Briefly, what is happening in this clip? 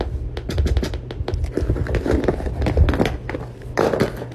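Plastic fidget toys, among them a ribbed pop tube, being handled and set down on a ring binder.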